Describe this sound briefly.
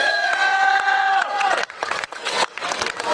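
Spectators cheering.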